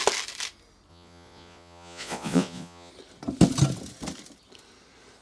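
Potting soil mixed with clay granules being tipped from a small pot into plastic plant pots: three short, gritty pours, one at the start and two more around the middle.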